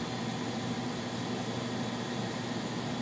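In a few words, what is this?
floor scrubber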